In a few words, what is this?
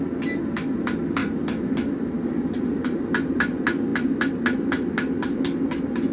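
hammer on anvil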